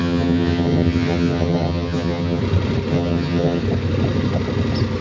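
Yamaha Ténéré 700's parallel-twin engine running with a steady hum.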